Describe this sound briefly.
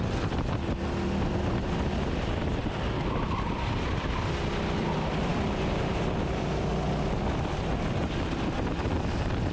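Racing kart engine running hard, its pitch rising and falling again and again as the throttle opens and closes.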